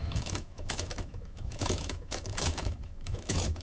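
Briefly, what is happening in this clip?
Olivetti Multisumma 20 electro-mechanical adding machine's mechanism worked by hand crank during a multiplication: a dozen or so irregular, light metallic clicks as its racks are stepped back one notch at a time.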